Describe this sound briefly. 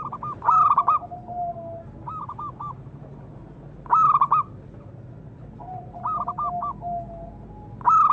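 Zebra dove (perkutut) calling.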